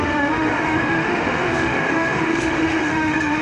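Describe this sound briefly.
Race car engine running at low, steady revs while the car rolls slowly.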